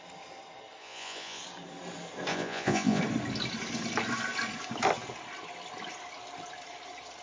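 Toilet flushing: water rushes and gurgles down through the bowl for a few seconds, then settles into a steady hiss as the tank refills.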